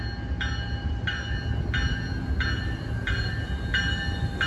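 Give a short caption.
MBTA commuter rail train pulling into the station.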